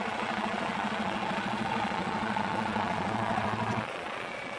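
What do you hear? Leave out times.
Truck engine running, fading in from silence and growing gradually louder, with a steady low hum.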